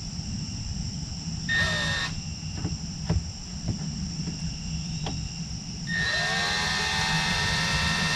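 Cordless drill motor run in two bursts: a short one about one and a half seconds in, then a longer one of about two and a half seconds starting about five and a half seconds in. Each burst spins up quickly, runs steady, then stops. A few light clicks fall between the bursts.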